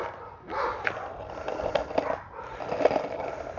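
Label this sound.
skateboard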